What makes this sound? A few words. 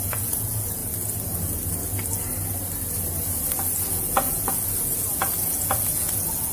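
frying garlic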